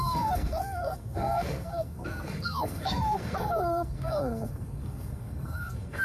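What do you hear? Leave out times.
Six-week-old XL pit bull puppies whimpering and yipping.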